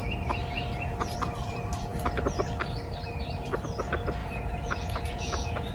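Wild junglefowl clucking softly, a scattered run of short clucks as they forage.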